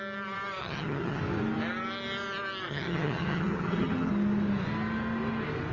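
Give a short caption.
Many cows and calves bawling at once, long arching moos overlapping one another without a break. Roped calves are being held down for branding and the cattle are calling throughout.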